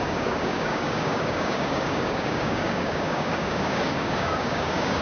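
Steady rushing of wind and water, as from boats moving on the river, with no distinct tone or knock.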